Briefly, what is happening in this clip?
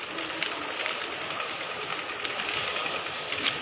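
Steady background noise of a large indoor shopping mall, with a faint steady high tone running through it and occasional light clicks from the handheld phone.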